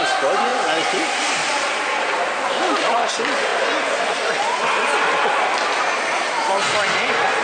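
Several overlapping voices in an ice rink, over a steady hiss of arena noise; no single sound stands out.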